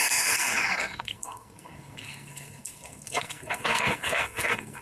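Lawn sprinkler spray hissing close by for about the first second, then fading away. Near the end comes a quick run of short wet splashes and taps from a golden retriever dashing through the spray on the wet grass; these are the loudest sounds.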